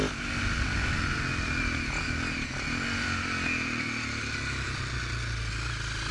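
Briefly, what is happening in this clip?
Husaberg FS650 single-cylinder four-stroke supermoto engine pulling hard through the gears. Its note rises in each gear and drops at every upshift. Late on it settles into a lower, steadier note.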